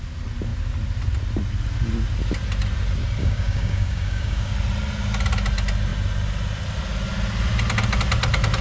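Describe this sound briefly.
4x4 off-road vehicle engines running close by on a snowy dirt track.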